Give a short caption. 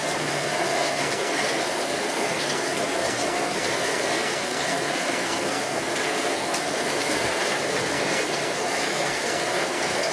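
Steady rain falling, an even continuous hiss with no pauses.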